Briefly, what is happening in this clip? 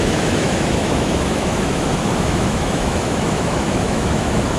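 Mountain stream water rushing steadily over rocks in shallow riffles.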